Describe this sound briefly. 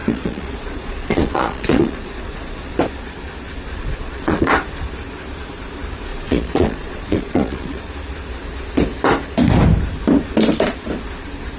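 Irregular knocks and clacks of indoor cricket batting practice: a cricket ball bouncing on a hard tiled floor and being struck with a cricket bat.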